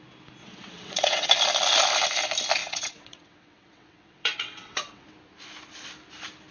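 Dry-roasted lentils, seeds, peanuts and dried chillies poured from a steel plate into a steel mixer-grinder jar: a dense rattle of hard grains hitting metal for about two seconds. A few sharp clicks follow, then light rustling.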